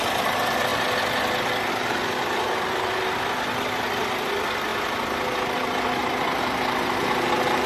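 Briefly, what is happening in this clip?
Scania G440 truck's 13-litre six-cylinder diesel idling steadily.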